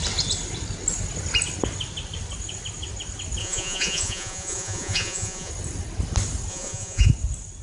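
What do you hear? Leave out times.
Small birds chirping, with one short rapid trill, over a steady high whine.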